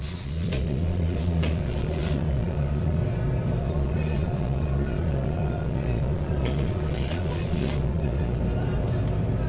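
A steady low mechanical rumble, like a running engine or generator, with a faint steady hum over it. It gets louder about half a second in and then holds even.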